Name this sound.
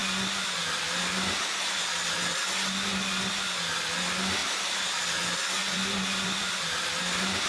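machine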